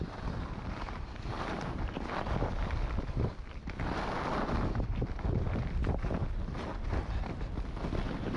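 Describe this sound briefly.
Wind rushing and buffeting the microphone of a camera carried by a downhill skier, with the skis hissing and scraping over snow and swelling louder at several points, as on the turns.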